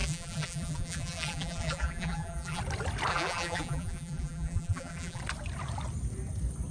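Shallow floodwater splashing and sloshing as hands work in it, with scattered crackles from the dry palm fronds, over a steady low rumble. A louder splash comes about two and a half seconds in.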